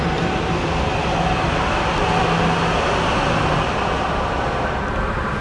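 Jungheinrich EFG 540k electric forklift running: a steady mechanical hum with a faint whine, a little louder for the first four seconds and then easing.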